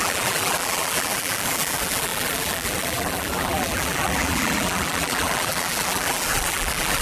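Small waves of surf washing onto a sandy beach, a steady wash that swells about half a second in. Near the end, gusts of wind start buffeting the microphone with a low rumble.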